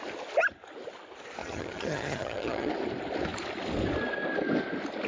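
Hunting dogs wading and moving in shallow muddy creek water, splashing and sloshing, with a brief rising squeal about half a second in.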